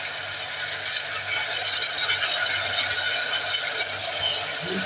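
Onions frying in oil in a steel pot, a faint sizzle over a steady low hum.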